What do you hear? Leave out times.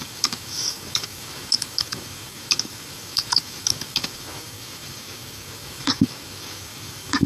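Computer clicking and typing.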